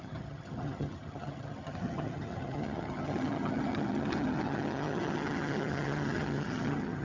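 Toyota Land Cruiser 70-series 4x4 engine running as it crawls over a wooden plank bridge, growing louder as it comes closer, with a few knocks from the loose timber planks under the tyres. The sound cuts off suddenly near the end.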